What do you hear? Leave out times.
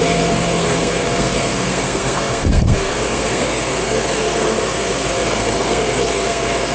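Handheld hair dryer blowing steadily, with a faint steady whine.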